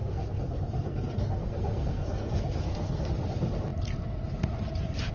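Steady low rumble of a passenger train running, heard from inside the carriage, with a few light clicks scattered through it.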